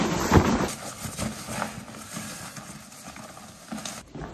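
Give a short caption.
Gear being stuffed into a backpack: nylon and fabric rustling with soft knocks and thumps.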